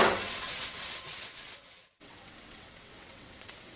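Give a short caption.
Rice frying in a nonstick wok: loud sizzling as the wok is tossed.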